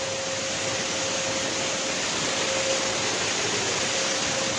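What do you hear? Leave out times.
Electric cold fogger (ULV sprayer) running, its blower driving out a fine mist with a steady hiss and a faint whine that comes and goes; the sound swells and dips slightly as it is swung around.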